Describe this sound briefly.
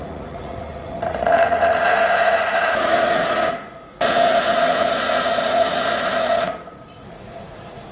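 Bench grinder running.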